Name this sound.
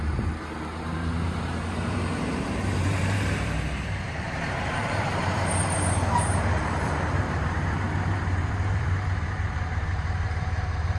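vehicle engine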